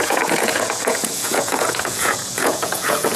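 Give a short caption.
Empty plastic water bottle crackling and crinkling in quick, irregular bursts as a dog bites and shakes it.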